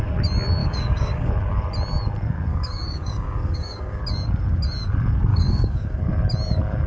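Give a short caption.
Titanium Explorer gyroplane flying overhead at a distance.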